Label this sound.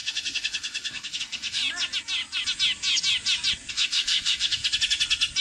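sparrow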